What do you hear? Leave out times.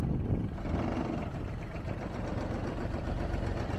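Diesel engine of a Thwaites 1-tonne hi-tip site dumper running as the machine drives.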